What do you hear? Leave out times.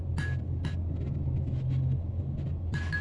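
A metal spoon stirring powder and oil into a paste in a small glass bowl, clinking against the glass again and again at an uneven pace, each tap giving a short ring.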